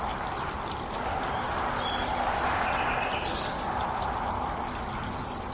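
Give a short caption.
Steady road and tyre noise of a Volkswagen ID.4 GTX electric SUV driving, with no engine sound, mixed with outdoor ambience and a few faint bird chirps.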